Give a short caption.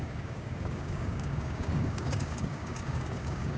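Steady low rumble of a car driving along a road, heard from inside the car: engine and road noise.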